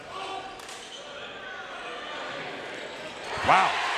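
Basketball being dribbled on a hardwood gym floor during live play, under a faint murmur of spectators. A commentator's loud "Wow" comes near the end, reacting to a made three-pointer.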